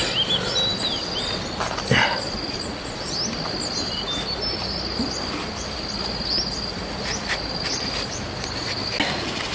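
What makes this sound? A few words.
insect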